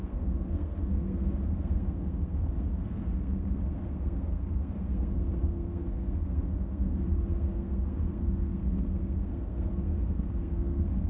drone record in city and processed